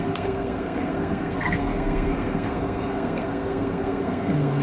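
A few light clinks on a glass bowl as caramel-coated grapes and apple pieces are picked out by hand, with soft sticky handling sounds, over a steady low hum. A short hum of voice near the end.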